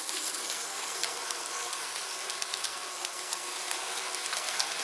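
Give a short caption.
Model train running out of the station along the layout's track.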